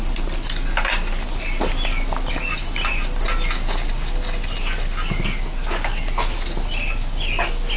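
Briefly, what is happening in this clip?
Hand work around a motorcycle engine: scattered light clicks and knocks with rubbing as an oily spill is wiped up with a rag, plus faint high squeaky sounds now and then.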